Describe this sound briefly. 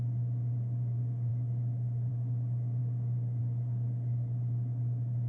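Loud, steady low mechanical drone with a faint higher tone above it, unchanging throughout.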